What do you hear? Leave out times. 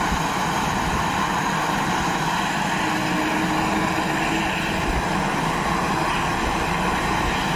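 Airbus H145 helicopter running on the ground with its rotor turning: a steady turbine whine over the rotor's noise.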